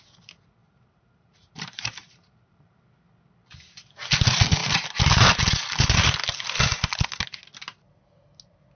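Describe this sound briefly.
Cardboard box flap torn open.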